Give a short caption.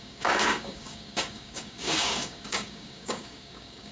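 Scattered knocks and clicks of objects being handled.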